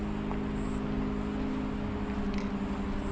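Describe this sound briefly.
A low, droning film-score pad.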